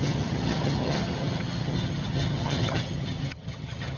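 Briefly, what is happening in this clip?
Freight train of covered boxcars rolling past close by: a steady rumble of wheels on rail with many sharp clicks and knocks.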